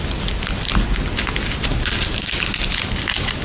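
Small plastic zip-lock bags of craft half-pearls crinkling faintly as they are handled, in scattered quick crinkles that bunch together in the middle.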